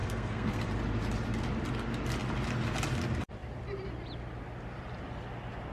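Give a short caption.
A steady low mechanical hum, like a vehicle idling, under the crinkle and rustle of plastic grocery bags and food wrappers with scattered small clicks as groceries are repacked.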